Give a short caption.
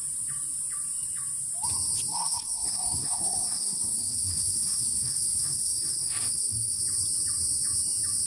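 Forest ambience of insects and birds.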